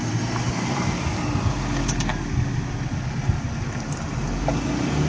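Steady low rumble of vehicle engines with faint wind noise, a few light clicks.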